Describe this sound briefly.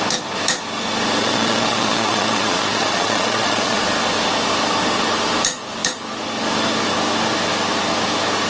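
Two pairs of sharp taps.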